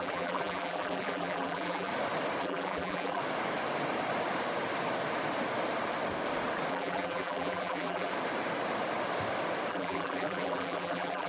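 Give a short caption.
Shallow river rushing over rocks: a steady, unbroken rush of water.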